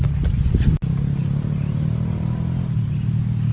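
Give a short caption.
A steady low hum, like an engine running at a distance.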